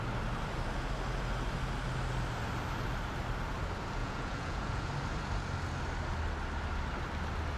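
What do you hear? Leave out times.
Steady city street traffic noise: road vehicles running past with a continuous low rumble.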